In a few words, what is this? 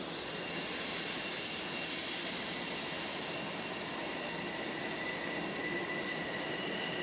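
freight train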